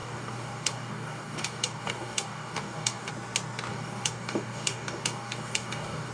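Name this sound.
stylus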